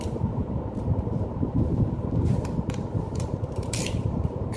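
Scattered hard plastic clicks and light rubbing from a Zhiyun Smooth X gimbal stick being handled and turned over in the hands, the loudest click about four seconds in, over a steady low hum.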